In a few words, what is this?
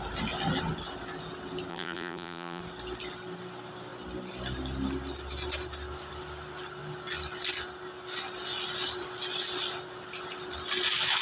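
plastic bag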